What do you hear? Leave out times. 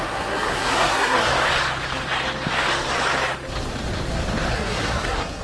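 Skis hissing and scraping over packed, groomed snow as they carve downhill, with wind rumbling on the microphone.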